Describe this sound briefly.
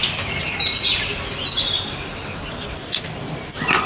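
Small plastic parts of a toy pistol clicking and clattering as they are pried apart, handled and set down on a wooden desk: a run of scattered sharp clicks and knocks.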